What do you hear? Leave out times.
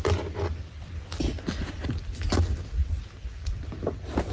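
Flatbreads being handled at a clay tandoor oven: scattered light taps and scrapes.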